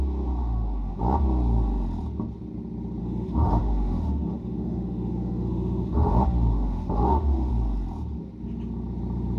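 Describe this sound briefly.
Volvo V40 T3's 1.5-litre turbocharged four-cylinder (B4154T4) running through a muffler-delete stainless exhaust with twin 4-inch tailpipes.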